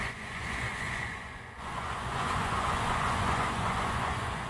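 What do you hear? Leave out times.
N700-series Shinkansen trains passing at speed: a continuous rush of air and wheel-on-rail noise with a steady high hum.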